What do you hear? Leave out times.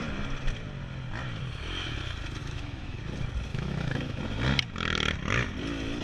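Dirt bike engine revving up and down over and over as it is ridden along a rough woods trail, with a few sharp knocks and scrapes from the bike over the ground and brush.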